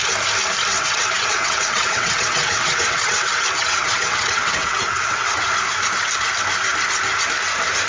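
Hot water from a kitchen tap running steadily into a stainless steel pot of curds and whey, while a wire whisk stirs with quick, light ticking. The 60 °C water is topping up the drawn-off whey, stirred in so it doesn't cook the curd in one spot.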